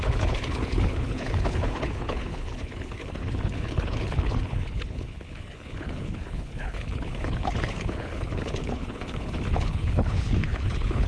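Mountain bike rolling fast down a loose, rocky dirt trail, heard from a camera mounted on the rider: a heavy wind rumble on the microphone that swells and dips, with tyres crunching over gravel and the bike rattling in scattered clicks.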